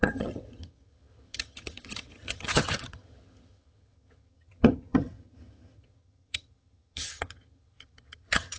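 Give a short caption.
Close tabletop handling sounds: a paper wrapper rustling, several sharp knocks and clicks of things set down on a wooden table, and a beer can being handled.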